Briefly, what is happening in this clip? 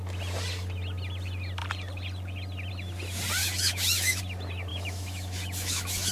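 Outdoor pond ambience.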